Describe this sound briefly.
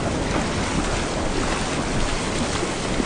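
Shallow surf washing and splashing around a person's legs as they wade out through the water, with wind buffeting the microphone.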